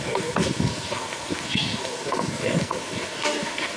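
Low voices of people talking, with scattered short clicks and taps.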